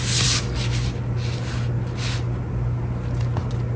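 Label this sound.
pen on paper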